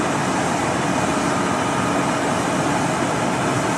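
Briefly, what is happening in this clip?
Tree-service heavy equipment, a crane truck and a wood chipper, running steadily with a strong hum and a high whine.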